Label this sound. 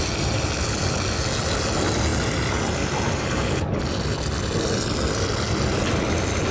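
spray can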